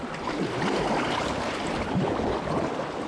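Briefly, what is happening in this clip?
Sea kayak paddle blades dipping and splashing in calm water, several strokes, over a steady wash of water around the hull.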